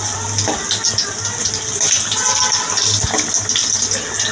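Gram-flour batter bajji deep-frying in hot oil: a steady sizzle full of small crackles, with a few light clicks as a slotted spoon turns the fritters.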